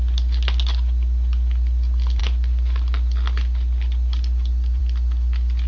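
Small plastic food cutter clicking and tapping against a plastic takeout tray as tteokbokki rice cakes are cut into pieces: a run of irregular light clicks, several a second, over a steady low hum.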